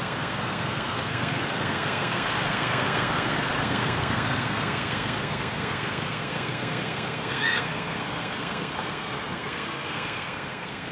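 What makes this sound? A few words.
traffic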